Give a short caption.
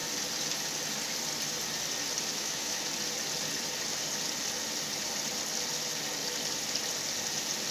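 Whirlpool top-load washing machine filling with water.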